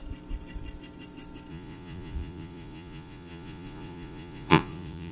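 RCA Victor 45-EY record changer between records: steady amplifier hum with faint mechanical ticking. About five seconds in comes a single sharp, loud pop, which the owner puts down to a dirty muting switch.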